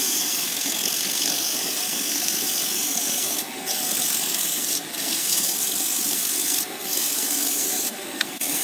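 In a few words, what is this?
wood lathe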